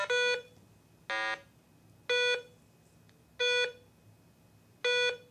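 RATH Smartphone 5 emergency phone's speaker sounding its five-tone connection self-test: beep, then a lower, buzzier blat, then beep, beep, beep, about a second and a half apart. The blat marks the LED as not hooked up; the other beeps show power, microphone, speaker and battery backup connected properly.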